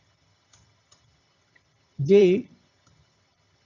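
A few faint computer-keyboard keystrokes, spaced irregularly, as a short query is typed.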